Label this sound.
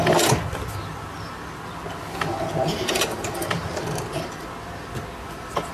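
sewing machine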